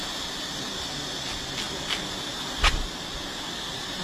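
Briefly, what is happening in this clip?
Steady buzzing of a swarm of wild honeybees around a comb being cut with a knife.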